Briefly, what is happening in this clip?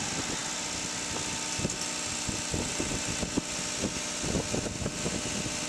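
An engine idling steadily, a constant hum with several held tones.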